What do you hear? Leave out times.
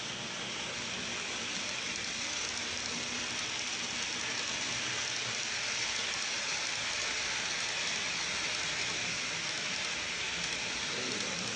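Model freight train of container wagons running past on the layout track.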